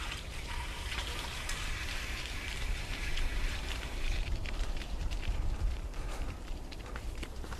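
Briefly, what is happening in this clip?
Low, uneven rumble of a bicycle riding slowly over a rough dirt path.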